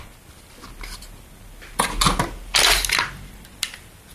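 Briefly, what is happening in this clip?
Clear plastic packaging bag crinkling and rustling as a phone charger is pulled out of it.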